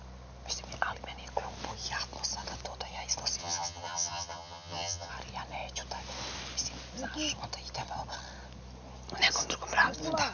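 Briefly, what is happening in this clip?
A hushed, whispered conversation between two women, over a steady low hum.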